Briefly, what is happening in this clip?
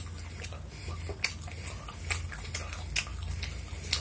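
Close-miked chewing and biting of battered chili chicken eaten by hand, with many short sharp clicks, over a steady low hum.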